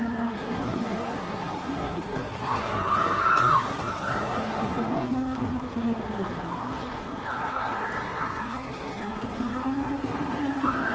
Berlin, Dircksenstr. - christmas fun fair: swinging hammer
a big swinging hammer next to the rollercoaster